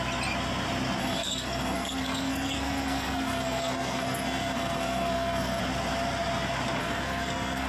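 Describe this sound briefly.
Bobcat MT85 mini track loader's diesel engine running steadily under a constant whine while the machine drives on its rubber tracks, with scattered small high squeaks.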